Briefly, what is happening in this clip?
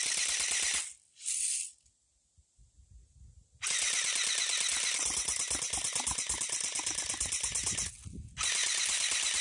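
Electric airsoft Uzi firing full-auto in bursts, a rapid, even rattle of its motor-driven gearbox cycling with each shot. There are about seven bursts with short pauses between them.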